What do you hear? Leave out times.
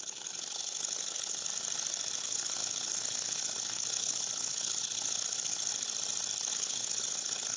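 Small candle-heated model Stirling engine started with a flick of its flywheel.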